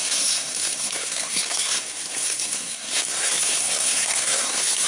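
Light rustling and crackling of dry leaf litter, with scattered sharp clicks over a steady high hiss.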